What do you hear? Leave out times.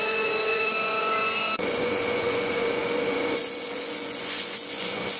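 CNC router spindle running with a steady high whine as its bit cuts into a wooden board.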